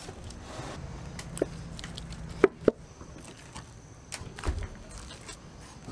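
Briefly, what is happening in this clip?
Raw steaks and their bones being handled on a stainless steel table and in a steel pan: scattered sharp knocks and taps at irregular intervals.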